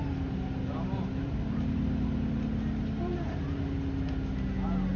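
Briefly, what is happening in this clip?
Dennis E40D-chassised Alexander Enviro 400 double-decker bus heard from inside the passenger saloon: its diesel engine runs under way.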